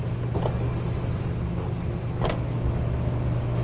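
Steady low mechanical hum with two clicks, a faint one about half a second in and a sharper one about two and a half seconds in.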